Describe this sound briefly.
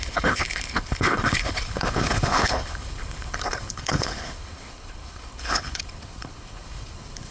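Scattered crunching, scraping and clicking from someone moving over coarse granite sand among boulders, with handling noise from the camera.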